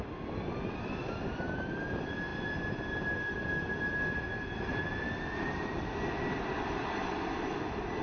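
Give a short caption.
Boeing 767-300 freighter's turbofan engines running as it taxis onto the runway for takeoff.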